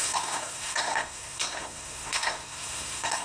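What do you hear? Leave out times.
Metal spatula scraping and clinking against a steel wok as a stir-fry of barometer earthstar mushrooms and minced pork is stirred, with frequent sharp irregular clinks over a steady sizzle of frying curry paste and coconut milk.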